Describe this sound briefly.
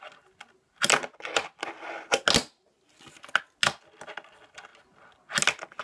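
Fingerboard clacking on a tabletop and a wooden ledge: sharp clicks of the tail snapping and the board landing, in clusters, with the small wheels rolling between them.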